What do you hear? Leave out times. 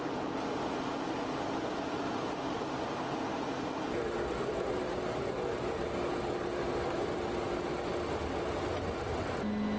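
Steady in-flight noise on the flight deck of a CC-150T Polaris jet tanker: the rush of air and engine hum. The noise changes character abruptly several times, with a steady low hum tone through the later part.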